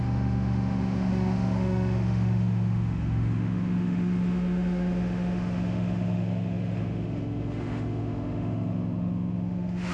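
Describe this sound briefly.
Boat's LS V8 engine running steadily under way.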